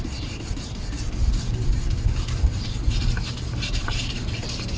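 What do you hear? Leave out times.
A gloved hand rubs the plastic headlight lens of a Subaru Impreza in faint, scratchy, irregular strokes, working the heat-hazed lens to restore its clarity.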